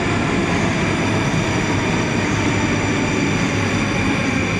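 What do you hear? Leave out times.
Moscow metro Rusich (81-740/741) train pulling into the platform and slowing to a stop. Loud rumble of wheels on rail, with a steady high whine and motor tones that slowly fall in pitch as the train brakes.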